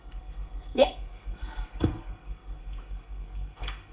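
Three short clicks and knocks of small objects being handled, the loudest about a second in, over a low steady hum.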